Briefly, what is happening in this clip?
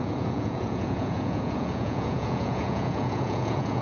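Two Indian Railways diesel locomotives coupled together passing close by, their engines running loud and steady as they pull the train out.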